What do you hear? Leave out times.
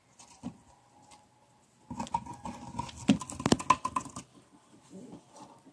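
A hamster digging and scrabbling through shredded cardboard and paper bedding inside a cardboard tube: scattered scratches, rustles and clicks.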